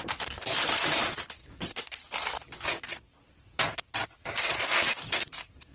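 Small hard parts being handled: irregular light clicks and clatter mixed with short bursts of rustling, with a brief pause a little past the middle.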